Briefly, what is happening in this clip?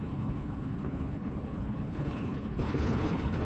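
Diesel engines of demolition excavators running steadily.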